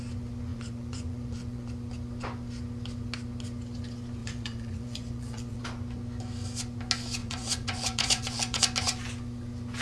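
Small handling sounds of a felt marker inking a wooden tongue depressor. The depressor is then rubbed along the fin-to-tube joint of a scuffed rocket body tube, with a quick run of scraping strokes about six and a half seconds in. A steady low hum lies underneath.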